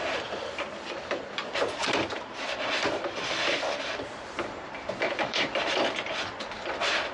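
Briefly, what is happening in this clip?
Hands and tools working inside the stern compartment of a fiberglass boat: irregular knocks, clunks and rubbing.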